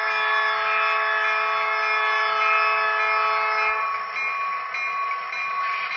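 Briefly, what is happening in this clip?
Sound-equipped HO scale model of an SDL39 diesel locomotive sounding its multi-note air horn in several blasts.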